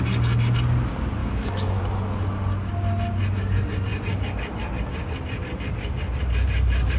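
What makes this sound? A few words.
hand tool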